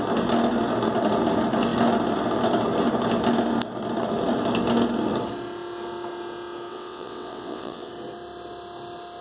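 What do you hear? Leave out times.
Electric 1 kg drum coffee roaster running, its motor turning the steel drum through the gear drive with a steady mechanical noise.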